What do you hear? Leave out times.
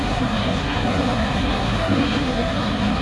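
New Holland 2100 self-propelled forage harvester running steadily under load while chopping corn for silage: a continuous heavy machinery drone with a constant hum.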